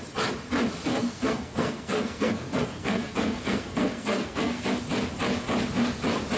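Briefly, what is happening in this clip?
Steam locomotive pulling away.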